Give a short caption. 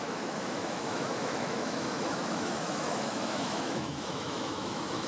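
Ocean surf breaking and washing through shallow water: a steady rush that swells and eases with the waves.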